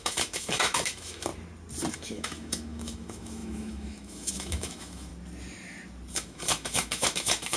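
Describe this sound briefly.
A deck of oracle cards being shuffled by hand.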